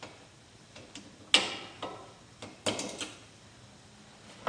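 Scattered light metal clicks, with a quick run of three or four about three seconds in: a magnetic pickup tool picking the valve locks out of a compressed valve spring retainer on a cylinder head.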